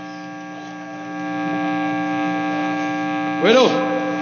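Steady electrical hum from a live band's stage amplification, an even drone of several held tones that gets a little louder about a second in. Near the end a short sound swoops up and down in pitch over it.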